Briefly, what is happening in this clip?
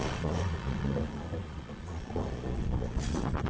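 Passenger train coach running along the track, heard from its open door: a steady rumble of wheels on rail with irregular clicking and clatter as the wheels cross rail joints and points.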